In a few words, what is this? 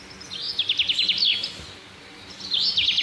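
bird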